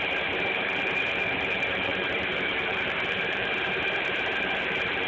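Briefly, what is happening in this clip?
Walker riding mower running steadily while mowing, loud and unbroken, with a steady high-pitched whine over the engine.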